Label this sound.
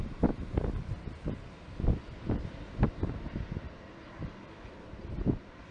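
wind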